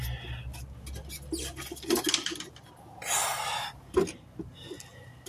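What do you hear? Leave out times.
Plastic fuel pump module knocking and scraping against the fuel tank opening as it is lifted out by hand.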